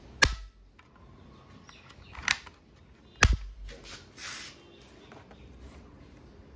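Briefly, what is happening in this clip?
Irregular sharp clicks and knocks, a few dozen scattered over the stretch.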